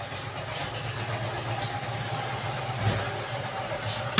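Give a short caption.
A steady mechanical hum runs through most of the clip.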